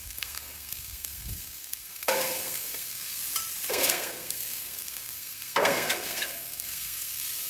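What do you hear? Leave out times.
Ground meat and cheese sizzling on a hot flat-top griddle.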